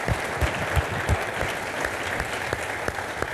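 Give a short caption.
Audience applause.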